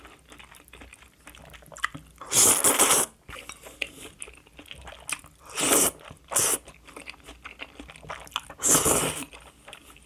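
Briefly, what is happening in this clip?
Close-up eating sounds: wet chewing and small mouth clicks throughout.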